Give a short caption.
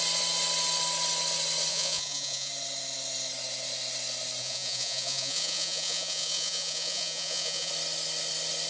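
Gas-powered two-stroke cut-off saw running at high speed, its diamond blade cutting into the ground with water spraying on it. The engine's pitch steps to a new level a few times as the blade bites.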